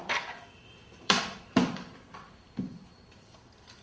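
Hard plastic cutting pads of a manual die-cutting machine clacking and knocking as they are taken out of the machine and handled: five short knocks, the loudest a little over a second in.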